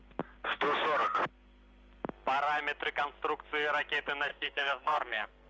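A voice speaking in short phrases over a narrow-band radio link, with a low steady hum beneath.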